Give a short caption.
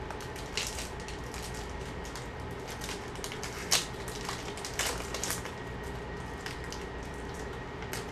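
Foil hockey-card packs being torn open and handled: crinkling wrapper foil with sharp rips and crackles at irregular moments, over a faint steady hum.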